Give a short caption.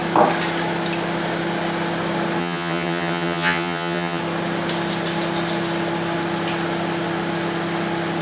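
A DeLonghi microwave oven runs with a steady hum while it heats margarine in a cup.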